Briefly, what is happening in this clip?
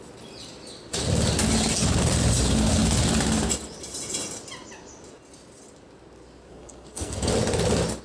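Budgerigars flapping their wings in an aviary.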